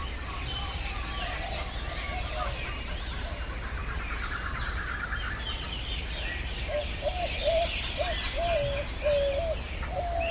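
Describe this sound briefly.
Many birds singing in a nature ambience recording: high trills and quick chirps.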